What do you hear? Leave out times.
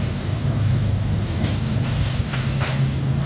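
Steady low rumble of background noise.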